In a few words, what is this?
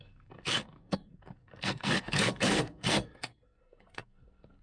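impact driver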